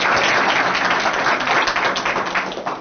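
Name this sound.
applause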